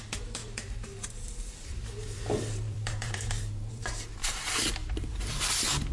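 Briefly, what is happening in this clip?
Metal teaspoon scooping and scraping powdered herbal granules in a plastic bottle: a run of light clicks and scrapes.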